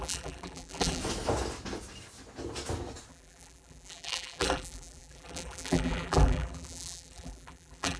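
Thin wood ceiling panel being handled and test-fitted against the ceiling framing: scattered knocks, bumps and scrapes, the loudest a bit past six seconds in.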